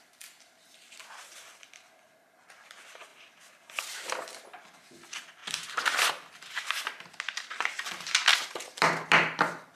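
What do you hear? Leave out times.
Sheets of paper rustling and crinkling in irregular bursts as they are slid, flipped, lifted and folded on a tabletop.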